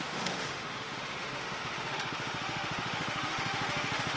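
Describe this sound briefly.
Woodland Mills HM130 portable bandsaw mill, its gas engine running and the blade sawing through a punky oak log.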